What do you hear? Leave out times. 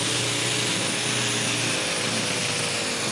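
Two pulling tractors making full-throttle runs one after the other.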